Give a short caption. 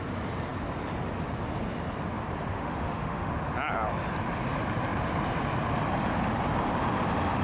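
Steady road traffic.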